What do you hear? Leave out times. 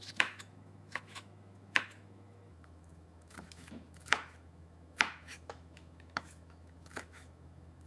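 A knife chopping red chilies on a wooden cutting board, with sparse, irregular knocks.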